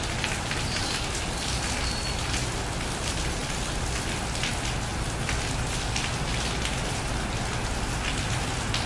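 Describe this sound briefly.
Steady rain falling on an iron roof and wet paving.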